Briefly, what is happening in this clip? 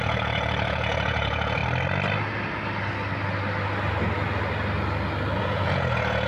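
Heavy diesel engines of a combine harvester and a stuck tractor running hard under load as the combine tries to pull the tractor free.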